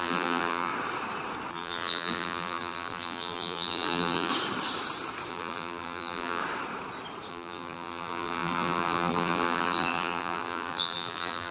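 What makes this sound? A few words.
birds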